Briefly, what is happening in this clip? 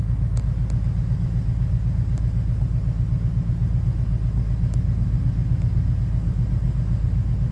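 Steady low outdoor rumble, with a handful of faint, brief high ticks scattered through it.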